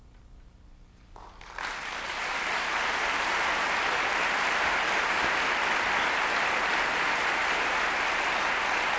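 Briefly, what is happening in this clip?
An audience applauding in a large concert hall.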